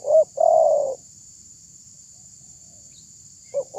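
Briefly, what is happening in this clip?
Spotted dove cooing.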